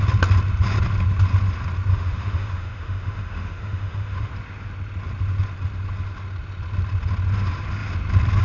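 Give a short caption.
Harley-Davidson FLHT's V-twin engine running under way on the road, with wind rush.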